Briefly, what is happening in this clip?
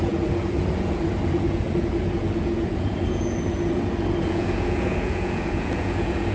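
Interior sound of a Siemens C651 MRT train: a steady low rumble from the running gear with a steady hum from the train's equipment.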